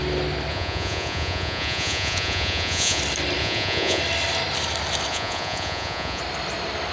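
Distant diesel locomotive engines, a low steady drone.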